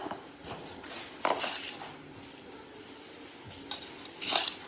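Small objects being handled: short bursts of rustling and clinking, about one and a half seconds in and again near the end.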